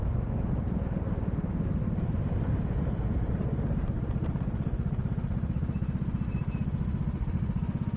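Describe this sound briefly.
Sodi RT8 rental kart's four-stroke engine heard onboard, running on track with its pitch slowly climbing along a straight.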